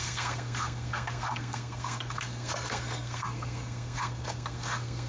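New 26 x 1.75 Sunlite whitewall bicycle tire being worked onto its rim by hand: faint, scattered short rubbing sounds of the rubber bead against the rim, over a steady low hum.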